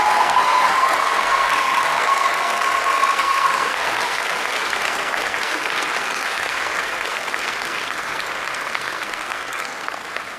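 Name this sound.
audience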